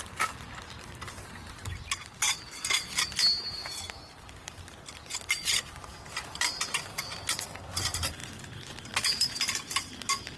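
Jointed bamboo poles being handled and laid out: a string of irregular light knocks and clacks as the sections strike each other and the ground, some with a brief high clinking ring.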